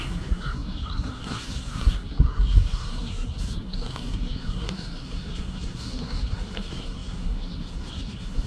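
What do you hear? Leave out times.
Birds calling outdoors in series of short hooked notes.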